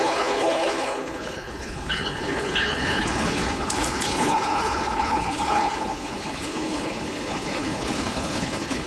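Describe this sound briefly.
Freight cars rolling past close by, a steady rumble and wheel clatter over the rails.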